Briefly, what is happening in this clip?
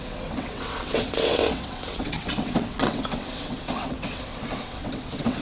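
HP Officejet Pro 8100 inkjet printer printing a test pattern page: the mechanism runs with short whirs and many irregular clicks and knocks over a steady low hum as the page is fed out.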